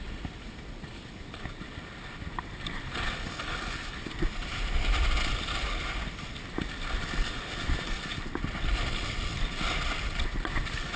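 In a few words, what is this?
skis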